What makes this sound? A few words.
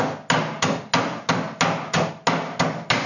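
meat mallet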